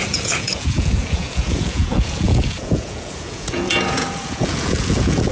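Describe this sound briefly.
A run of cooking sounds: food sizzling in a hot frying pan on a gas camp stove.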